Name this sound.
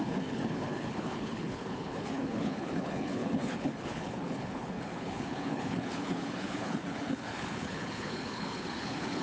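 freight train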